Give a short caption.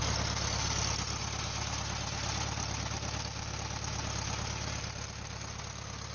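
A 1973 VW Beetle's air-cooled flat-four engine idling steadily.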